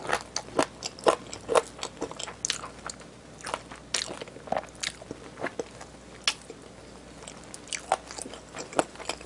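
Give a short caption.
Close-miked chewing of crisp fried chicken: a steady run of irregular crunches and crackles from biting and chewing the fried coating.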